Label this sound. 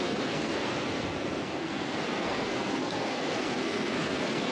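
waves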